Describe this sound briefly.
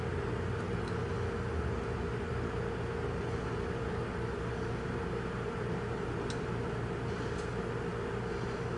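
Steady mechanical hum, like a small fan or motor, under light scattered clicks and taps of the soldering iron and small metal parts while a buzzer speaker is desoldered from its bracket.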